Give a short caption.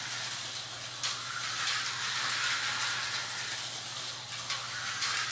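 Tyco HO slot cars racing.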